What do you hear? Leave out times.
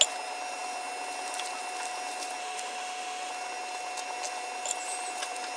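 Scattered faint crackles and ticks of charred, papery shallot and garlic skins being peeled by hand, a few sharper clicks among them, over a steady faint hum.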